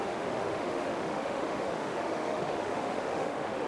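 Fast-flowing river water rushing over and along a concrete step: a steady, even rush of water noise.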